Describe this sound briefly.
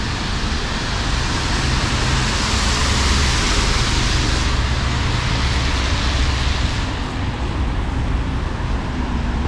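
City traffic on a rain-wet street.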